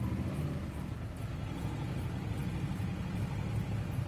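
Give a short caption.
Cruiser motorcycle engine running steadily at low speed as the bike creeps along with its landing-gear wheels down.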